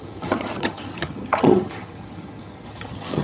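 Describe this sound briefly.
Unboxing handling of a cardboard box and its packaging: light rustling with scattered clicks and knocks.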